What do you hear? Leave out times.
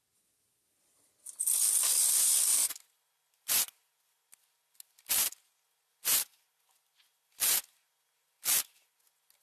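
Brother 965i knitting machine knitting short rows for a sock heel.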